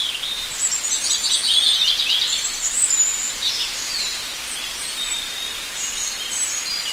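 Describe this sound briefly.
Songbirds chirping and trilling, many short high calls overlapping one another, over a faint steady hiss.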